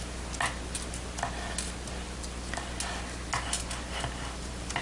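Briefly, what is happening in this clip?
A few light, scattered taps and clicks of a small plastic craft tool pressed along card and acetate on a cutting mat, over a faint steady hum.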